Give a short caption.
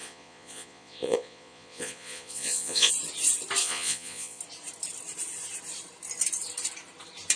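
A ladle stirring rice into a pot of boiling biryani liquid, scraping and knocking against the metal pot in irregular strokes.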